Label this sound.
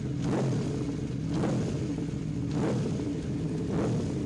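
scooter engine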